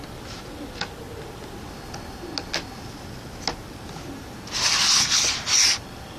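A few small, sharp clicks as a USB cable's plug is handled and pushed into a smartphone's charging port, followed by rubbing and scraping of the phone being moved and set down on a laptop.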